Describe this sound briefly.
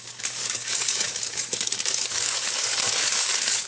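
Crumpled newspaper wrapping crinkling and rustling continuously as it is handled and pulled off a small cardboard box.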